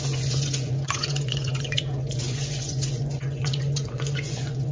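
Soft wet squelching and dripping sounds of washed jasmine rice going into a pot of tomato stew and being mixed in, in many small irregular clicks over a steady low hum.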